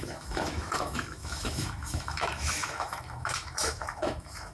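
A dog eating kibble mixed with ground beef from a stainless steel bowl: faint, irregular chewing and clicks of food and teeth against the bowl, with a few sharper clicks a little past the middle.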